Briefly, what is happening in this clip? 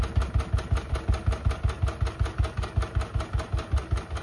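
Lister A single-cylinder stationary engine running steadily.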